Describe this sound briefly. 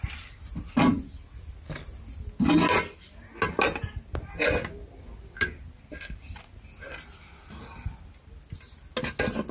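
Stainless-steel utensils clinking and knocking: a ladle against a steel pot and a small steel bowl as potato curry is served out. A series of separate clanks.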